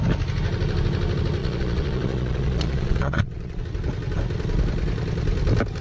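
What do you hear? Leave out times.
Tractor engine running steadily, heard from the loaded trailer it tows along a bumpy dirt track, with a few short knocks.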